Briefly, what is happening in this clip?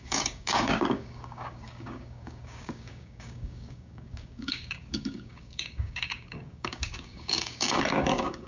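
Velcro-joined plastic toy vegetables being cut apart on a plastic cutting board.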